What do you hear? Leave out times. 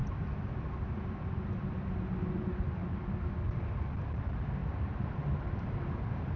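Steady low outdoor rumble.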